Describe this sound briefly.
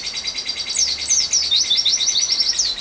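Small birds chirping in a fast, high-pitched twitter: a continuous stream of quick falling chirps, with short lulls.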